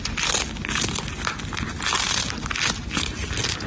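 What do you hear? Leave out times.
A cat biting and chewing a dried fish held in its paws.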